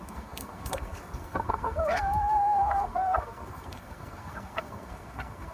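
A hen calling: a few short clucks, then a long drawn-out note held for about a second, then a couple more short clucks, about one and a half seconds in. A few faint clicks come shortly before it.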